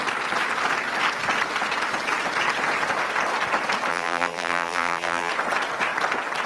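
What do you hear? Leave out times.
A large roomful of people clapping their hands in sustained, dense applause.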